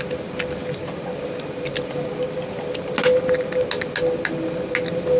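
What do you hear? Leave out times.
Scattered small clicks and taps of screws, a hex key and 3D-printed plastic parts being handled and fitted together.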